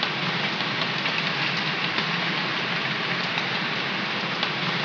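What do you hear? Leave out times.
Steady rain falling, with many small drops ticking on surfaces.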